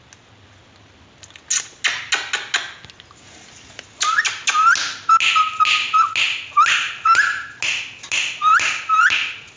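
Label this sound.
parakeet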